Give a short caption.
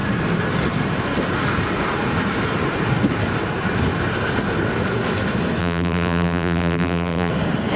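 A train's air horn sounds three blasts.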